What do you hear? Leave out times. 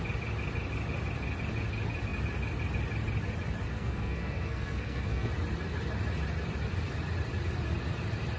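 A decorated truck's engine idling steadily, with a faint steady whine above the low engine hum.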